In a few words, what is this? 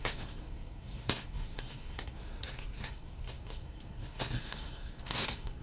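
screwdriver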